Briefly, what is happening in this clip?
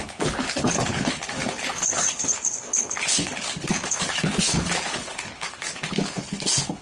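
Doberman puppies playing and scuffling, with many short taps from their claws on a wooden floor mixed with brief puppy noises.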